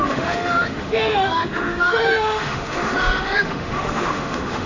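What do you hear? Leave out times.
Steady rush of river water with several people's voices calling in the background.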